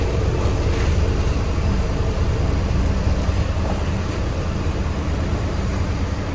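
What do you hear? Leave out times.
The 2008 Hummer H3's 3.7-litre inline-five idling, heard as a steady low exhaust rumble at the tailpipe.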